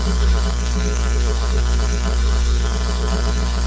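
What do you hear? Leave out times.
Steady electrical mains hum from the sound system, a buzzing stack of even tones with no speech on the microphone.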